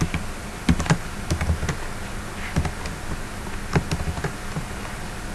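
Typing on a computer keyboard: irregular keystrokes, a few in quick succession and then short pauses.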